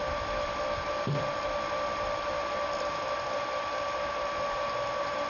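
Small electric wort pump running steadily with a constant whine, moving hot wort through a plate chiller. A single knock sounds about a second in.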